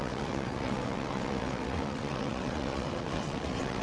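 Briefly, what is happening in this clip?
Loud, steady rumble of a diesel bus driving at road speed, engine and road noise heard from inside the cabin.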